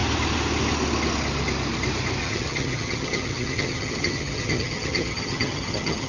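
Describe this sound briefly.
Mahindra tractor's diesel engine idling steadily, with a light, regular ticking over a deep hum.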